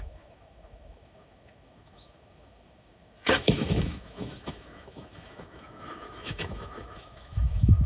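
A single hunting shot at a turkey about three and a half seconds in: a sharp crack with a second crack right behind it, dying away within about half a second. Low thumps follow near the end.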